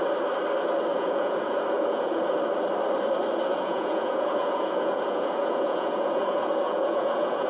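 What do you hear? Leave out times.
CSX freight train of boxcars and tank cars rolling past at close range: a loud, steady noise of steel wheels running on the rails.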